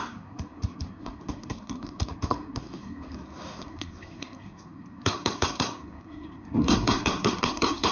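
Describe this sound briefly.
Hard plastic lollipop heads clicking and tapping as they are handled and knocked together. Scattered taps come first.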